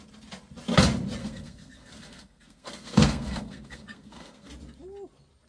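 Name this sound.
thud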